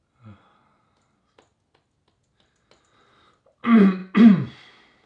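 A man clears his throat twice, loudly, about three and a half seconds in, after a soft hum or breath about half a second in.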